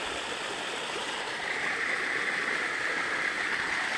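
Small rocky creek running and splashing over stones in a steady wash of water, growing louder about one and a half seconds in.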